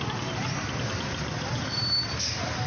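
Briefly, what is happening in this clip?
Street traffic noise: motorcycle and auto-rickshaw engines running steadily, with a few short horn toots and the voices of a walking crowd.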